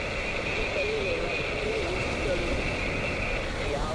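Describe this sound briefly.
A distant station's voice coming in over 17-meter SSB through the Xiegu G90 transceiver's speaker, heard through steady band noise.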